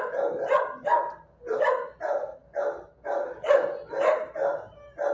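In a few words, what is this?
dog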